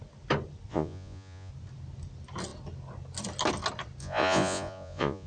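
Ignition of a Ford Econoline E-350 motorhome tried over and over: the key and key ring jangle, and each try brings only a short sharp click, with no cranking and no engine start. The engine won't start, which the owner puts down to a failed starter.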